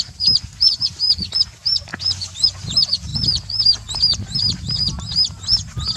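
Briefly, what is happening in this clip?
Young chicks peeping.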